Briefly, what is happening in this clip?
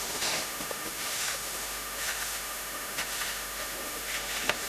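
Steady tape hiss with a faint constant whine from an old camcorder recording.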